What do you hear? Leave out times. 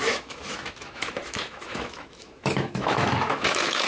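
Crinkly candy packaging being handled as lollipops are taken out of the bag.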